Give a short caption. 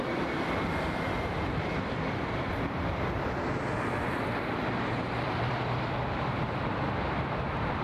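Heavy road traffic passing: lorries, a refuse truck and vans driving by, their engine notes falling in pitch as they go past, under a steady roar of tyres and wind on the microphone.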